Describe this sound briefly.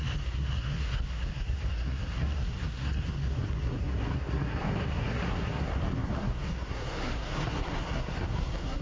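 RC drone's electric motors and propellers whining and humming, heard from on board the craft.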